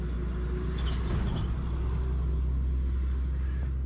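A steady, loud low rumble, with a faint brief higher rustle about a second in.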